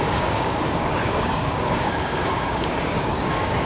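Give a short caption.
Tank cars and covered hoppers of a manifest freight train rolling past at steady speed, their steel wheels rumbling and clacking on the rails.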